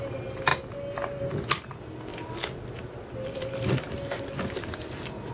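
Fingers pressing and smoothing tape and aluminium foil over a camera's lens mount: faint crinkling with a few sharp clicks scattered through.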